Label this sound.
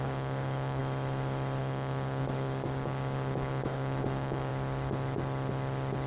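marker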